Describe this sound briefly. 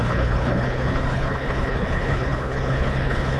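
Triumph Street Triple RS 765 cc inline-three engine running steadily at low revs, about 2,500 rpm in third gear, with a smooth purr.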